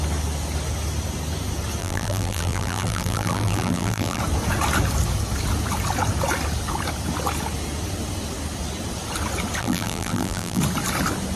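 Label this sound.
water splashing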